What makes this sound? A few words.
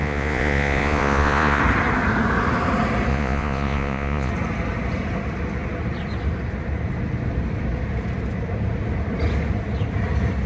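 traffic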